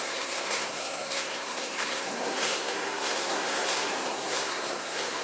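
Ammunition factory floor: loading machinery running as a steady din, with many small metallic clinks and rattles and a thin high whine.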